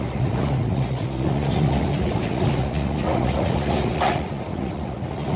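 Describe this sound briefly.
Bakerloo line 1972 Stock tube train pulling away from a station and running through a tunnel, heard from inside the carriage.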